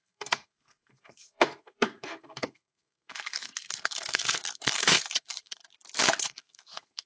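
A foil-wrapped trading-card pack being handled and torn open. There are scattered taps and clicks at first, then a longer stretch of tearing and crinkling wrapper from about three to five seconds in, and a shorter burst a second later.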